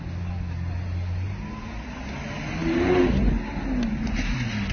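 Lamborghini supercar engine revving hard as it accelerates, its pitch rising and falling and loudest about two and a half seconds in. A single sharp crack near the end.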